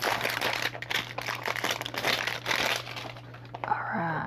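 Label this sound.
plastic wrap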